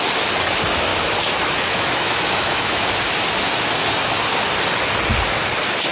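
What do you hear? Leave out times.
Tall waterfall spilling down a rock cliff: a steady hiss of falling water.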